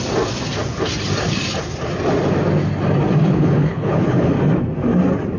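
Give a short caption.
Automatic tunnel car wash heard from inside the car: hanging cloth curtain strips slapping and dragging across the windshield and body, over a steady hiss of spraying water and running machinery.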